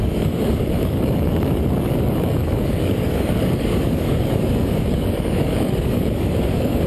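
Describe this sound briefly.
Suzuki B-King's inline-four engine running steadily at cruising speed, heard from a bike-mounted camera and mixed with a constant rush of wind and road noise.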